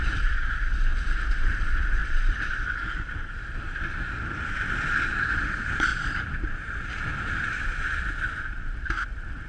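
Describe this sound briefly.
Steady running noise of a car driving on a snow-packed road, picked up by a camera on its bonnet: wind and rolling rumble with a constant hiss-like band.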